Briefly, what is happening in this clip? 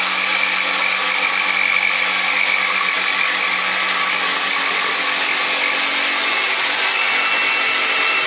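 Black+Decker corded jigsaw running without a break, its small curve-cutting blade sawing through plywood along a curved line.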